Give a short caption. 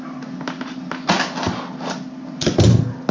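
Clear plastic shrink-wrap being pulled off and crumpled in the hands: a long stretch of dense crinkling and crackling.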